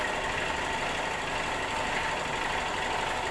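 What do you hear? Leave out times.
Steady motor hum.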